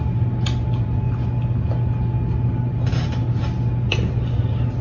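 Eating sounds from chicken feet and head-on shrimp: faint handling and chewing with a few small clicks, the sharpest about four seconds in, over a steady low hum.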